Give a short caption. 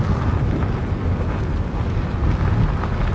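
Vehicle rolling slowly along a dirt road: a steady low rumble of tyres and running gear, with a few scattered small ticks.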